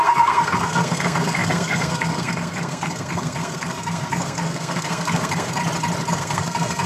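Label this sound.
truck engine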